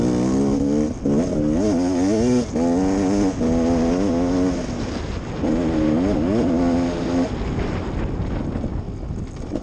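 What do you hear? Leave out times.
Dirt bike engine under the rider, revving hard in repeated bursts that climb in pitch, dropping back between them.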